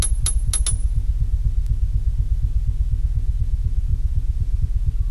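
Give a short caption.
End-credits sound-design bed: a low, fast, even pulsing throb.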